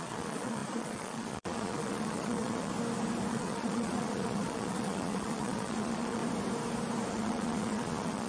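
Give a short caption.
Shinkansen bullet train passing through a station at high speed. A steady rumble builds as it approaches.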